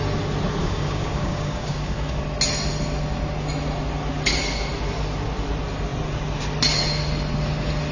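Three sharp metal-on-metal clinks, each ringing briefly, about two seconds apart, over a steady low hum.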